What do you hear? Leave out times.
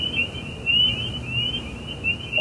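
Night chorus of crickets and frogs: a dense, steady stream of high chirps.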